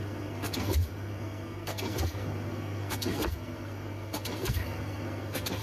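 Pile hammer driving a concrete sheet pile, with five sharp blows in six seconds, about one a second, each a quick double crack. A steady low machinery hum runs underneath.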